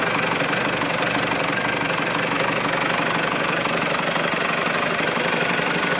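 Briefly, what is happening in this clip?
1988 John Deere 2650 4WD tractor's diesel engine idling steadily.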